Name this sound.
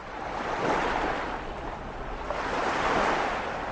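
waves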